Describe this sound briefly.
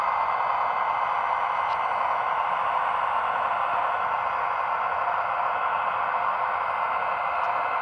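Sound decoder in an H0-scale model of an FS E402B electric locomotive playing its recorded running sound through the model's small loudspeaker. The sound is a steady rush of traction-motor cooling fans.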